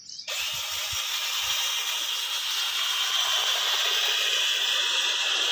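Model tractor trolley's hydraulic tipper raising its bed as the sand load slides off, heard as a steady hiss that starts abruptly about half a second in and grows slightly louder.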